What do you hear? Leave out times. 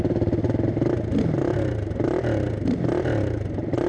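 Four-stroke 450 cc single-cylinder dirt bikes idling steadily.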